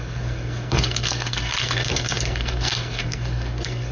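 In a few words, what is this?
card pack wrapper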